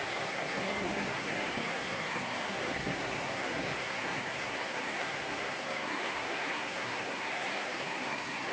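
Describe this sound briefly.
Mountain stream running over rocks and small cascades into a shallow pool: a steady rush of flowing water.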